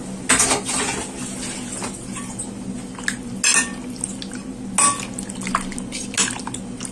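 Metal spoon clinking against a glass serving bowl while stirring bulgur dumplings into tomato sauce: a few sharp clinks about a second or so apart, with softer wet scrapes between.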